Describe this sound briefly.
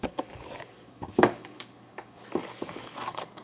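Cardboard box and plastic packaging being handled and opened: irregular crinkling and rustling with many sharp clicks and taps.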